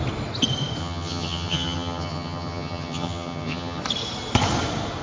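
A volleyball being played: about five sharp hits of the ball on players' hands and arms, the loudest two near the end, ringing in the big hall's echo. Short high squeaks of sneakers on the court floor come between the hits.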